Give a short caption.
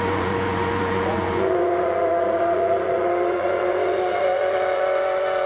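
JNR Class C61 steam locomotive standing with steam hissing loudly and steadily.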